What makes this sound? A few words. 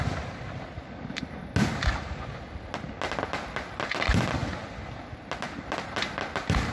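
fireworks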